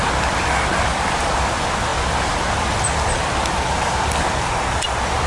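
Shallow stream flowing over a gravel bed: a steady rushing of water with scattered sharp little clicks and plinks, one a little louder about four and a half seconds in.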